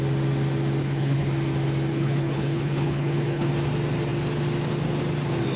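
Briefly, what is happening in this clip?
Hino Ranger SG260Ti truck's turbodiesel engine running steadily under a heavy load, heard from inside the cab, with a high steady whine above the engine note.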